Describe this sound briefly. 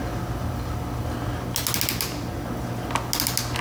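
Ratchet of a Snap-on torque wrench clicking in three short rapid runs as bolts are run down to a little tension before final torquing, with a few lone ticks and a faint steady hum beneath.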